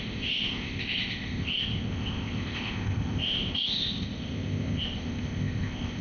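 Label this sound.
bird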